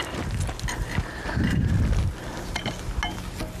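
Large rocks being set by hand into a dirt slope for a retaining wall: a few short knocks of stone and tool, with a low scraping rumble about halfway through as a rock is worked into place.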